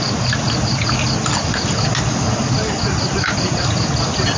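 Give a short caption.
Night insects trilling steadily in a fast, even pulse, with scattered clinks and taps of plates, bowls and spoons.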